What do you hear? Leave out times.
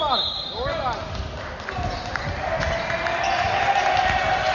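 Basketball game on a hardwood gym court: the ball bouncing, sneakers squeaking, and indistinct shouts from players and spectators echoing in the hall.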